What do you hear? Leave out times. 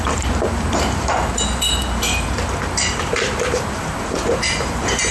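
Dry kibble rattling and clinking in a stainless steel bowl as a Miniature Pinscher puppy eats from it and paws at it: a scattered run of sharp metallic clinks, some with a short ring.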